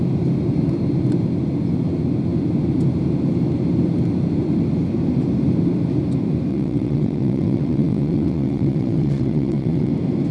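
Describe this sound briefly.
Steady cabin noise of a jet airliner in cruise flight: the deep, even rush of engines and airflow.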